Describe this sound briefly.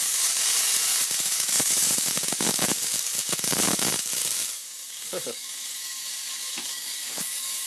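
Miniature Tesla magnifying transmitter throwing high-voltage sparks from its can topload to a hand-held wire: a continuous loud crackling hiss of streamer breakout.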